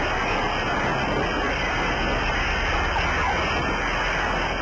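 Loud, continuous crash noise inside a tour bus's cabin just after a semi-truck slams into it from behind.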